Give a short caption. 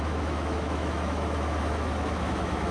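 High Speed Train's Class 43 diesel power car running in.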